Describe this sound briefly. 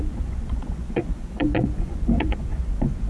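Underwater noise of a freediver swimming with a speargun: a low rush of water against the camera housing, with many irregular clicks and knocks.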